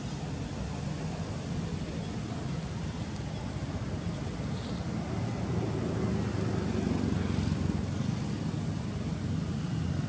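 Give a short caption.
A motor engine running steadily with a low hum.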